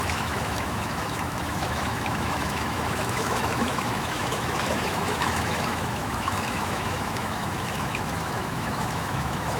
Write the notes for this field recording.
There was a dry spell of weather this morning, so I decided to make the most of it and go out recording. The location was a estuary, and the tide was on the way in (high tide around 3pm). After walking around and making a few recordings, I came across a inlet into what is called "Carnsew Pool", as the tide was coming in the water was rushing past me, swirling and bubbling (kind of), the current looked extremely strong. The location has changed since google did the satellite shots, above my location is a inlet that leads to the other body of water. The weather was cloudy, dry with a slight breeze. Slight post-processing - Used EQ to remove traffic hum. Microphones - 2 x DPA4060, Recorder - Tascam DR100